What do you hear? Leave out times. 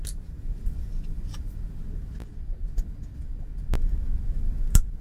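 Cardboard toothpaste carton being handled and opened and the plastic tube pulled out.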